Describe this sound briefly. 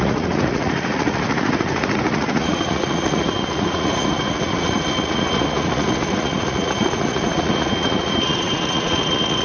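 Black Hawk-type helicopter rotor and turbine noise, loud and steady.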